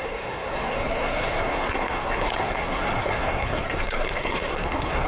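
Drop-bar mountain bike riding over sandy dirt: a steady hiss of tyres rolling on loose ground, with scattered clicks and rattles from the bike and one sharp click about three and a half seconds in.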